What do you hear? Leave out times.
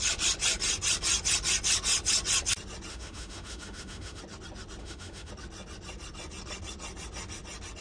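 Belt grinder grinding a steel knife blade.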